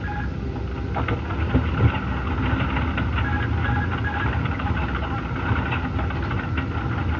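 Airliner cockpit-recorder audio: steady aircraft noise with a repeating on-off tone and a few sharp knocks, presented as the locked-out co-pilot trying to break down the cockpit door.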